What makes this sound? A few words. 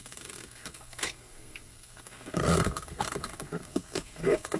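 stamp positioner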